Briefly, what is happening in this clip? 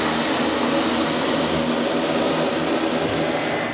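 Taxiing aircraft turbine engines. First a Pilatus PC-12 single-engine turboprop runs close by with its propeller turning, a loud steady noise.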